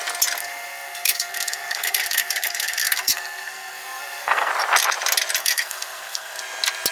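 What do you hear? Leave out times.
Hand wrenches clicking and clinking on the metal hydraulic fittings of a disc mower as a leaking elbow fitting is worked loose, with scattered sharp metallic ticks.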